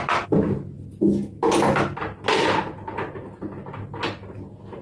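Hard plastic bathroom corner shelf knocking and scraping as it is handled and set against a tiled wall: a run of sharp knocks and rattles, the loudest about two and a half seconds in, then lighter taps.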